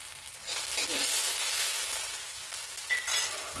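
Garlic, dried red chillies and freshly added asafoetida sizzling in hot desi ghee in a kadhai for a tadka, with a ladle stirring through it. The sizzle grows louder about a second in.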